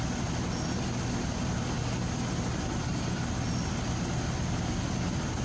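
Steady low machine hum over a constant rushing noise, with a faint high chirp about every three seconds.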